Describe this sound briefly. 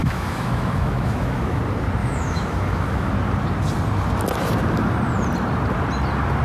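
Chevrolet V8 with Flowmaster mufflers idling with a steady low rumble.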